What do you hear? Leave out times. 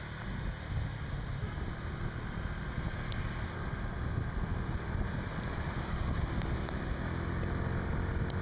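Wind buffeting the microphone of a moving motor scooter as a steady rumble, with the scooter's small engine running underneath and a few scattered sharp ticks.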